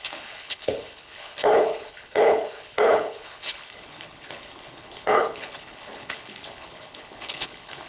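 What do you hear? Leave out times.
Pork fat rendering into lard in an iron wok, sizzling steadily as it is stirred.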